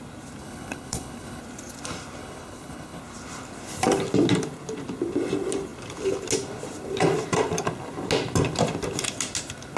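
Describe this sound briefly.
LEGO Technic plastic parts clicking and rattling as they are handled and pressed together, in irregular clusters of sharp clicks with quiet gaps between them.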